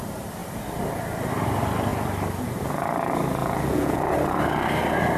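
Motorcycle engine idling steadily, with louder indistinct sounds laid over it from about three seconds in.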